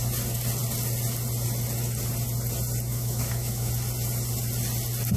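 Steady low background hum with faint hiss: room tone while nail polish is brushed on. Near the end there is one short, loud low thump.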